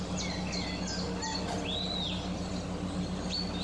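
Small birds chirping, with repeated short high chirps and one longer rising-and-falling call about two seconds in, over a steady low hum.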